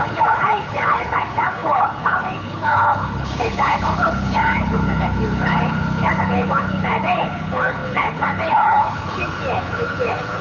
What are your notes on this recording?
The sale of ice cream, Zoom H4n